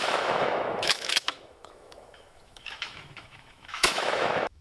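Two shots from a 12-gauge pump-action shotgun about four seconds apart, each with a short echoing tail. About a second after the first shot come a few quick clicks of the pump action being racked. The second shot's tail cuts off abruptly.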